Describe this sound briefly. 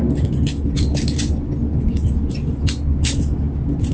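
Shell of a boiled duck egg (balut) being cracked and peeled by hand: a run of small crackling clicks.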